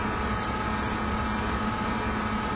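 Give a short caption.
Steady background hum and hiss of room noise.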